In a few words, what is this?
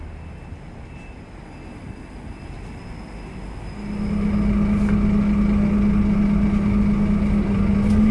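bus engine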